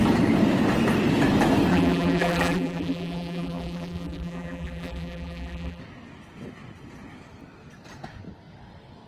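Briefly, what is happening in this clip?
Diesel-hauled freight train passing close by.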